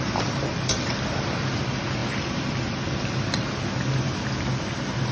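Potato slices deep-frying in hot oil: a steady bubbling sizzle over a steady low hum, with a brief thump right at the start.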